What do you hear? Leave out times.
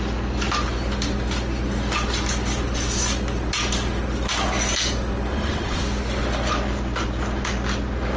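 Scattered clicks and light knocks from a lightweight tripod's telescoping metal legs and plastic clamps being handled and adjusted.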